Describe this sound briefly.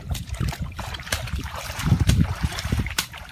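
A hoe chopping into wet mud and shallow water, irregular splashing thuds, with feet sloshing through the water.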